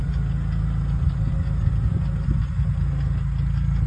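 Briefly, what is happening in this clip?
Nissan Atlas fire truck's engine idling steadily, a low even hum.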